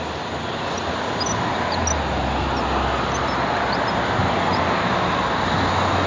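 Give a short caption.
Road traffic noise that swells gradually.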